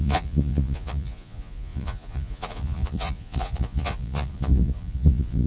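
Several light clicks and knocks, scattered unevenly, over a low, uneven rumble.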